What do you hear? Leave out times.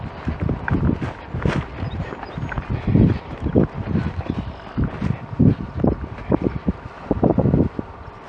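Footsteps through tall grass.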